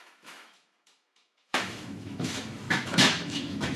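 Knocking and rattling on the plastic door of a portable toilet, starting abruptly a little under two seconds in with repeated knocks and clatter. The door is locked, which is called a common prank.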